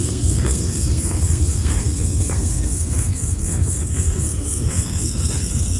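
A chorus of insects shrilling high and pulsing evenly, over a low rumble.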